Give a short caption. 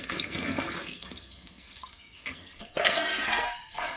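Water running from a kitchen tap into a stainless steel sink while dishes are washed by hand, with light clinks of metal bowls.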